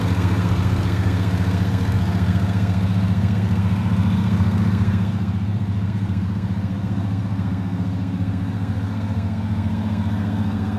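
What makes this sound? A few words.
bus engine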